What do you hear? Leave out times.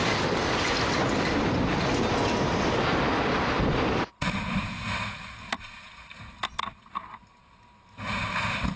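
Explosive demolition charges going off in several separate takes: sharp blast reports and the noise of concrete structures coming down in dust, each take cut off abruptly.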